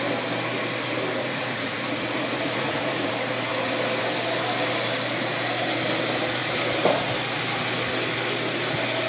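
N-scale model train running along the down track of a spline helix: a steady faint whir and hiss of the small motor and wheels on the rails, with one short click about six and a half seconds in.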